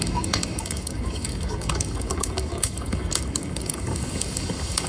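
Firewood burning in a wood-fired grill, crackling with a handful of sharp, separate pops over a low, even rumble of the flames.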